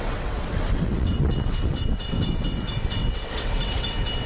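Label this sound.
crossing bell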